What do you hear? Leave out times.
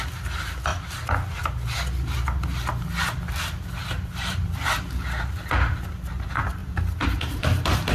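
Fingertips pressing and patting shortcrust dough into a fluted metal tart tin.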